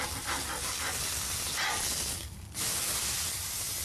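Beef patty sizzling on a Blackstone steel griddle as it is flipped, with one sharp metal spatula scrape just before two seconds in. The sizzle dips briefly and then runs on steadily with the seared side up.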